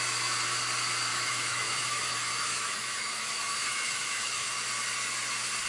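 A running electrical appliance: a steady airy hiss over a low, even hum, dipping slightly in level about three seconds in.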